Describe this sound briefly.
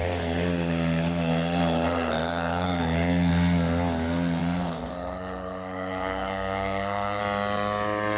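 Radio-controlled model airplane engines buzzing in flight, the pitch rising and falling with throttle and passes.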